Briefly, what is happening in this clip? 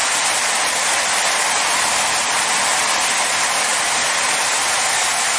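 Leisuwash S90 touchless car wash machine's high-pressure rinse: water jets hissing steadily onto a car's body.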